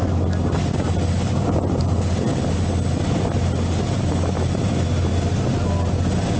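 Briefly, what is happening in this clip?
Passenger ferry's engines droning steadily.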